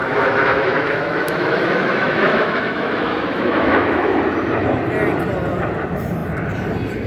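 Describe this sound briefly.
Jet engine noise from a formation of four military jets flying overhead, a loud, steady rushing sound throughout, with people's voices over it.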